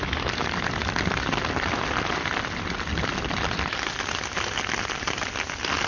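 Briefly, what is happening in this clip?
Heavy downpour pelting a stone-paved street and pavements: a dense, steady hiss of rain.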